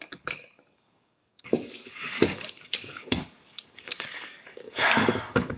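A few sharp taps at the start, then the nylon webbing strap of a boat winch rustling and scraping as it is handled and pulled back over the winch drum, with small metal clicks from the winch.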